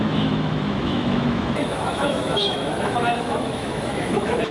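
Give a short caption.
Traffic noise on a city street.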